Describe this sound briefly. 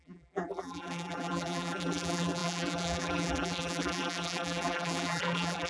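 A few light knocks.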